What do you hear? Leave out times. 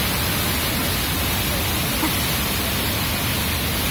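Steady roar of the Rhine Falls and the churning whitewater in the basin below it, a loud, even rushing noise that does not let up.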